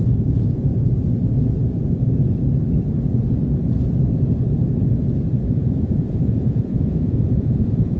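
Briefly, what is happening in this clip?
Airliner cabin noise during a fast run along the runway: a steady low rumble of the jet engines and the wheels on the pavement, heard from inside the cabin.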